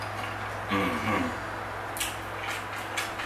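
Eating sounds at a table: a short hummed "mm" about half a second in, then a run of small sharp clicks from chewing and a fork on the plate, over a steady low hum.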